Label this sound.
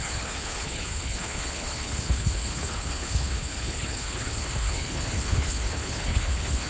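crickets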